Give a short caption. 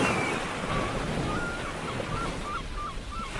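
Ocean waves breaking and washing on a shore.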